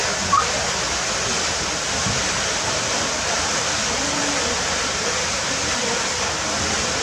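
Steady rush of water running into a pool, with two sharp clicks just after the start and a short high squeak about half a second in.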